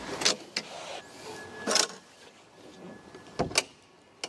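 A series of sharp knocks and clatters from the panels of a truck camper's fold-out side section being handled and moved, about half a dozen in all, over a rustle of movement.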